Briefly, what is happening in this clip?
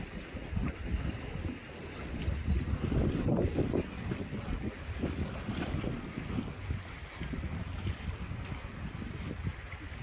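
Wind buffeting the microphone in gusts, with sea water washing in the background.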